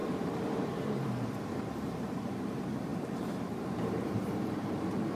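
Car engine and road noise heard inside the cabin of a moving car, a steady drone whose engine note drops about a second in.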